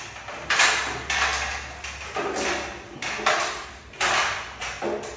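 Irregular knocks and clatters, about two a second, each trailing off in a short echo from a bare room: bare feet climbing a metal stepladder, then a plastic LED downlight being handled on top of the ladder.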